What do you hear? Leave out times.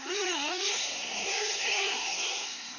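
Small two-stroke nitro (glow-fuel) engines of 1/8-scale RC racing trucks, revving high and easing off in quick succession as the trucks accelerate down straights and brake for corners. The pitch keeps sweeping up and down in a high-pitched buzzing whine.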